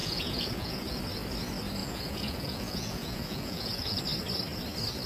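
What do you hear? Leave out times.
Insects trilling steadily in a high, fast-pulsing chorus, with about four short chirps spread across it, over a steady low rumble.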